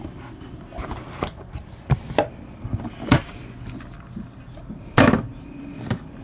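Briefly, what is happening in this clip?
Hands handling a cardboard box of football trading cards as it is opened: its lid is lifted off and the box set down, giving a string of irregular clicks and knocks.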